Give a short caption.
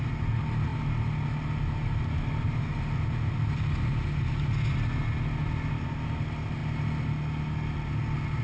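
Quad bike (ATV) engine running at a steady pace while riding along a dirt track, a low, even drone.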